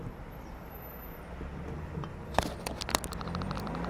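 A motor vehicle's engine running nearby, a low steady rumble. A few sharp clicks come about two and a half seconds in, followed by a fast, even ticking near the end.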